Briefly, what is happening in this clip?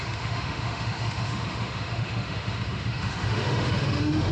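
Heavy construction machine's diesel engine running.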